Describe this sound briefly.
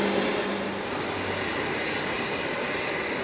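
Steady airport apron noise.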